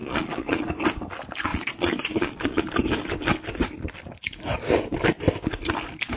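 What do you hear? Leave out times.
Close-miked eating.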